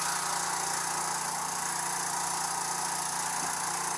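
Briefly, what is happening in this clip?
A small engine driving a pump on a box truck runs steadily at a constant speed while used cooking oil is drawn through the hoses.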